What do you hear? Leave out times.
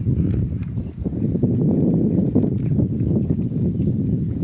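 Wind buffeting the microphone in gusts.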